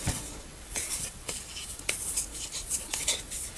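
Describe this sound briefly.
Paper rustling and crinkling close by as hands handle paper scraps and press them onto a journal page.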